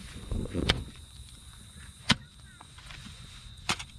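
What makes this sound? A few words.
hoe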